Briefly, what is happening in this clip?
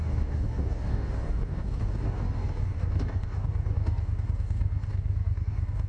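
Moto Guzzi Griso 8V SE's transverse V-twin running at a steady cruise, heard onboard with the rush of riding wind.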